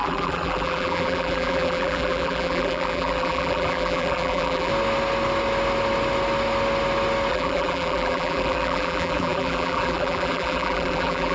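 A small electric motor starts up, its hum rising in pitch for about a second, then runs steadily with a hiss like a fan or small vacuum pump. There is one faint click near the end.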